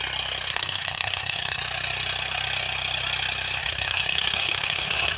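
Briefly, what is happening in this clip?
Farmtrac tractor's diesel engine running steadily, growing a little louder over the stretch.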